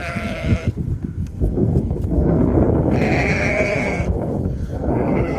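A flock of ewes bleating, calling to be fed: a wavering bleat at the start, a higher one about three seconds in, and a third beginning near the end, over steady background noise.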